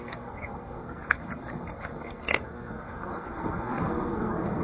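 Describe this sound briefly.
Tortoiseshell cat crunching dry kibble from a bowl.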